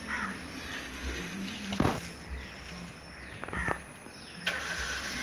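Outdoor ambience with a faint steady hum, a sharp click about one and a half seconds in and a smaller one near the end, and a few faint high falling chirps.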